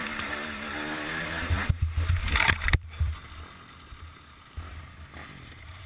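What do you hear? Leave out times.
Helmet-camera sound of off-road motorcycle engines.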